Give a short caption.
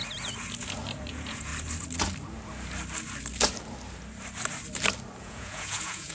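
Wet sand chunks squeezed and crumbled by hand in water: squelching and sloshing, with scattered sharp little pops and crackles.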